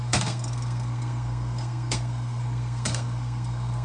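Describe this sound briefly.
A steady low hum throughout, under a faint sizzle from potatoes frying in a nonstick skillet. A few short clicks of a utensil against the pan.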